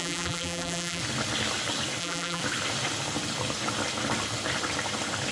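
Chicken pieces and tomatoes bubbling and sizzling in hot oil in an iron karahi, a steady frying sound.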